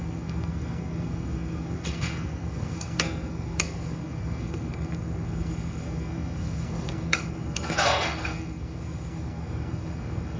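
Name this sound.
ladle and pot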